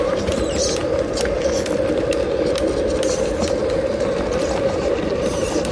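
RC rock-crawler trucks driving over rock and dirt: a steady motor hum with many small irregular clicks and crunches from the tyres on stones.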